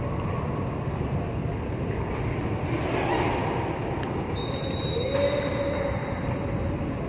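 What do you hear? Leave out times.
Quad roller skate wheels rolling on the rink floor during roller hockey play: a steady rumble, with a few sharp clicks of sticks on the ball.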